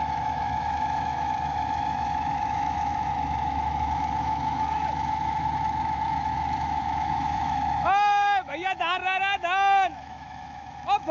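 Combine harvester engine running steadily with a constant hum. Near the end, loud high-pitched held notes in short, stepped phrases cut in over it, twice.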